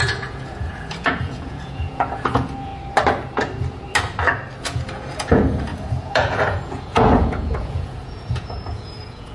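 Irregular metal clicks, clinks and knocks of steel parking-brake linkage and cable being handled and fitted by hand, with two louder knocks a little past halfway.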